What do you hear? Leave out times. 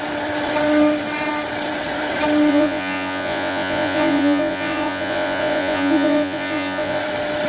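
CNC router spindle whining steadily as its bit carves a wooden panel, with a hiss of cutting over a steady hum.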